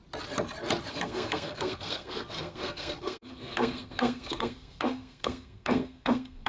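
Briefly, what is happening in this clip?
Fast rhythmic scraping strokes, as of a hand tool worked against wood.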